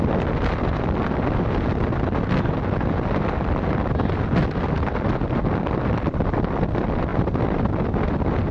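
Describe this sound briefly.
Steady rush of wind buffeting the microphone over a low rumble, as when filming from a moving vehicle.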